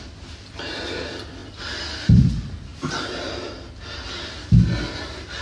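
A man breathing with effort through repeated dumbbell snatches, with two dull low thuds about two and a half seconds apart as the dumbbell is set down on the gym floor between reps.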